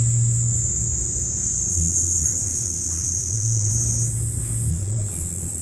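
A steady, high-pitched insect chorus, shifting slightly lower in pitch partway through, over a faint low hum.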